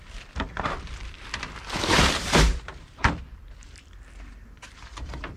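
Plastic lids of large wheeled communal waste containers being handled. There are a few light knocks, then a louder clattering, rustling thud about one and a half seconds in, and a sharp knock a moment later.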